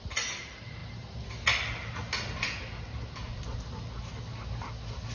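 Sharp metallic clinks from a steel kennel run's gate being handled, four of them in just over two seconds with the loudest about one and a half seconds in, over a steady low rumble.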